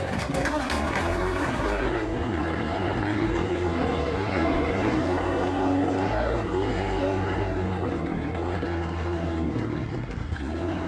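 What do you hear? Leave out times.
Pit bike engines running and revving as the riders ride, heard from a helmet-mounted camera.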